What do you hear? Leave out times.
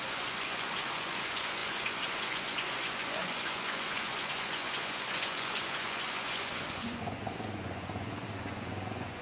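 Steady rain falling on forest leaves.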